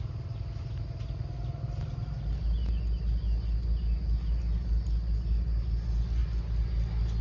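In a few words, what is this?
rumble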